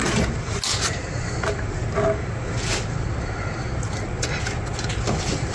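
Scattered light clicks, knocks and rubbery handling noises as gloved hands work the air intake hose and small vacuum pipes off a Toyota Corolla's engine, with one sharp click about a second in, over a steady low hum.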